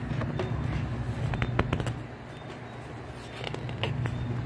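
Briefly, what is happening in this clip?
Light scattered taps and clicks of stiff card pages being handled and touched, over a low steady hum.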